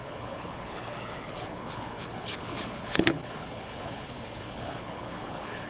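Knife striking a cutting board in a quick run of about six sharp taps, the last two loudest, over a steady background hum.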